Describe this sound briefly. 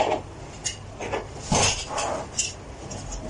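Irregular scuffs, rustles and light knocks of a carpet fitter working carpet by hand.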